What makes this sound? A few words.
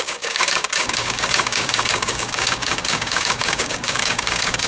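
typewriter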